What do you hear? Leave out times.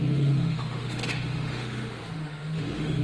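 Jeep Cherokee XJ engine revving unevenly as the SUV crawls over rocks.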